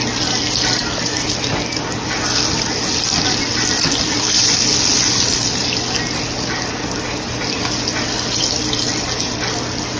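Breaded oysters deep-frying in vegetable oil in a saucepan, with a steady sizzle and bubbling and a few light clinks of a wire spider skimmer against the pan. A steady low hum runs underneath.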